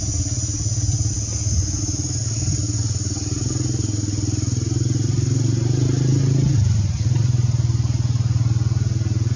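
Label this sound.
insects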